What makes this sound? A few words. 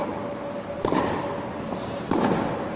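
tennis racquet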